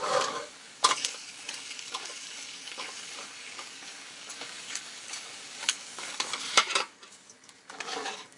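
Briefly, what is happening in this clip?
Cheese and spicy chicken feet sizzling in a cast-iron skillet on a portable gas burner, with a spoon scraping and clinking in the pan.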